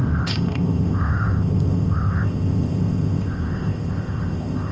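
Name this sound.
bird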